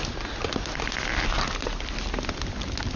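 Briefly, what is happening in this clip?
A small kindling fire of birch bark and split sticks crackling among wet birch logs, just starting to catch. It gives sparse sharp pops.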